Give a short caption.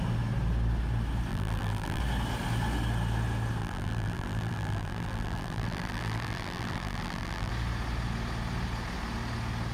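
Avanti West Coast Class 221 Super Voyager diesel multiple unit pulling into the platform.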